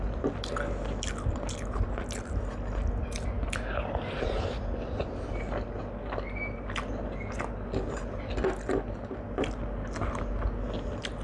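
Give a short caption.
A person eating: biting and chewing food with wet mouth sounds, and sharper crunches or clicks standing out several times.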